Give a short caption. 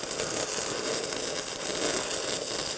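1/8-inch 6010 stick-welding arc running at 75 to 80 amps on a pipe root, a steady harsh crackle. The rod is held too far from the joint and whipped out (long arcing and flaring), throwing spatter and eating away the keyhole.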